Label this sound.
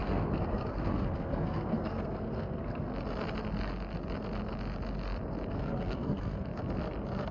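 wind noise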